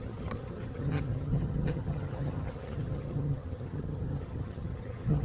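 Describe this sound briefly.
Honeybees buzzing steadily from an opened hive, with scattered clicks and low thuds.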